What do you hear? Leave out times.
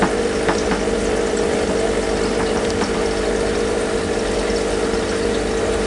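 Aquarium filter and pump running, a steady hum with running water.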